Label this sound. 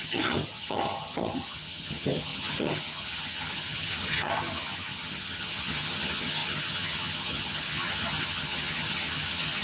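wok stirring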